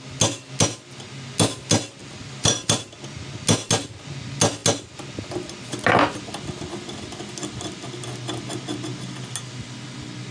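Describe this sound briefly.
Light metallic clicks and taps from small steel parts of an old cast-iron vise being handled and worked on a wooden bench.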